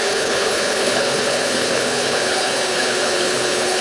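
Craftsman brushless cordless hammer drill hammer-drilling a 1/2-inch masonry bit into a concrete block, running steadily under load at an even pitch.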